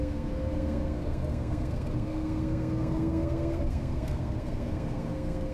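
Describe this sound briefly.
LiAZ-5292 city bus heard from inside the passenger cabin while driving: a low engine rumble with a whining drivetrain tone.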